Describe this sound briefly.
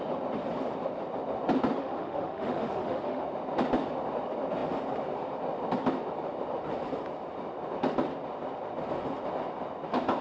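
Class 156 diesel multiple unit running at speed, heard from inside the carriage.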